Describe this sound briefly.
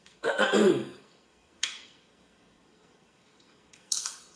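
Close-up eating sounds of a person eating seafood boil with her fingers: scattered short, wet smacking and sucking sounds of lips and fingers.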